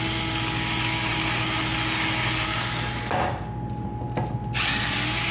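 Electric salt and pepper grinders whirring as they grind onto food. The first grinder runs for about three and a half seconds and stops. There is a sharp knock as it is set down on the counter, then the other grinder starts whirring about four and a half seconds in.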